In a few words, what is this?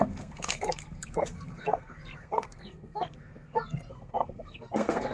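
chicken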